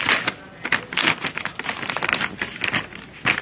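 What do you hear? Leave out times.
Soft plastic wrapper of a Huggies baby-wipes pack crinkling as hands handle it, work its flap and pull a wet wipe out. Irregular crackling that comes and goes.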